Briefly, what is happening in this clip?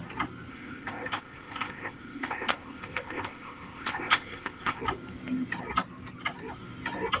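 Sansui SE-9 Compu-Equalizer's motor-driven slider mechanism resetting all the graphic-EQ sliders to flat, with irregular light ticks and clicks as it moves along and pushes each slider into position.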